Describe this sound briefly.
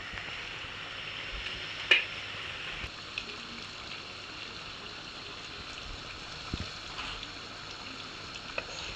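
A steady kitchen hiss, with a few sharp clicks of utensils.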